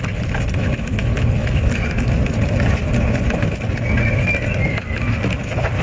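Double-shaft shredder running empty: its toothed cutter rotors turn with a steady heavy rumble, scattered light clicks, and a faint high squeal about halfway through.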